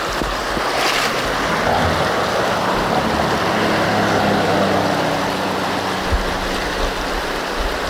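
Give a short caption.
Creek water rushing steadily through corrugated metal culverts and over a shallow gravel riffle.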